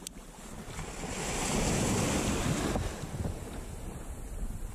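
Wind on the microphone and sea waves washing around a sea kayak, with a louder rush of wind and water for about two seconds near the middle.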